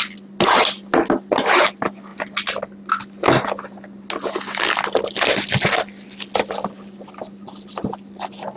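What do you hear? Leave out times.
Cardboard trading-card boxes being handled and opened: irregular crackles, taps and rustles of cardboard and plastic wrap, over a steady low hum.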